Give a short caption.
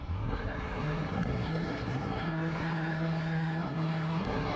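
Yamaha jet ski engine running at speed, a loud steady drone whose pitch steps up and down several times as the throttle changes.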